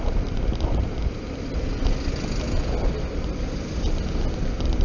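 Road traffic noise with an uneven low wind rumble on a microphone mounted on a scooter rider's helmet visor.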